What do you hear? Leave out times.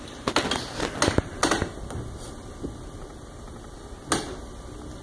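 A small dog chewing and tearing at a stuffed plush lamb toy.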